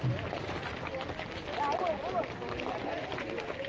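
Children's voices chattering in a group, with scattered footsteps of many people walking on dry dirt.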